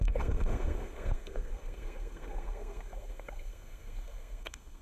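Scuba divers' exhaled bubbles heard underwater through a camera housing: a few loud gurgling surges in the first second or so, then a softer steady wash, with a sharp click near the end.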